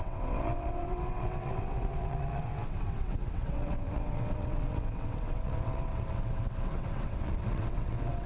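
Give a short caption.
Chevrolet Corvette's V8 heard from inside the cabin at speed on track, with constant road rumble.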